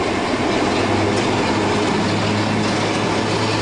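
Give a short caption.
ČD class 750 diesel-electric locomotive passing with its passenger coaches: the steady drone of its V12 diesel engine over the rumble of the train, with a few sharp clicks from the wheels on the rails.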